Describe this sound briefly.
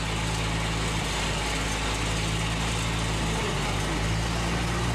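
An engine idling steadily close by.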